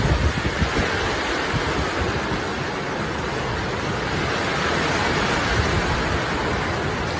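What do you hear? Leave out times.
Heavy typhoon rain and wind making a steady, loud hiss.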